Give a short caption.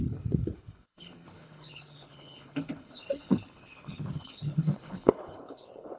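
Night insects and small animals.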